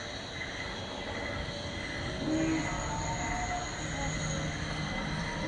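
Roller coaster train running on its track: a steady rumble with a high ringing hum over it, loudest about two and a half seconds in.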